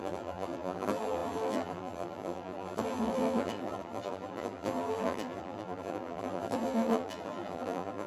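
Wire-pointing machine for a cold drawing line running, its grooved rolls turning as a steel wire rod is fed in and out to reduce its tip. About every two seconds a metallic clank is followed by a short pitched hum, over a steady machine noise.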